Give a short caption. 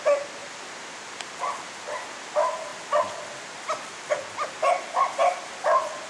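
A pack of beagles baying and yipping as they run a rabbit on scent.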